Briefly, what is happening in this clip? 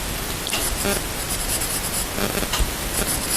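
Pen writing on paper: quiet, irregular scratching of handwritten strokes.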